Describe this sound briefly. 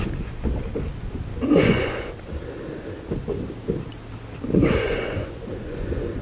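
A person breathing hard.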